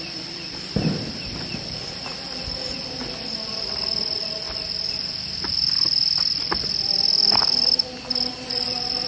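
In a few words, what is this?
insects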